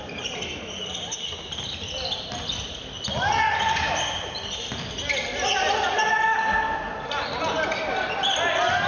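Basketball game sounds on a gym's hardwood court: sneakers squeaking and the ball bouncing, with voices shouting from about three seconds in, louder from there on.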